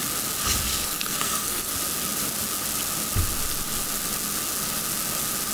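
Steady hiss of recording noise, like static, with a soft low bump about three seconds in.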